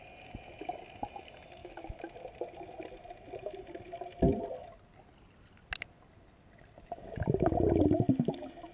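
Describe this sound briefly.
Muffled underwater water noise heard through a submerged camera while snorkeling.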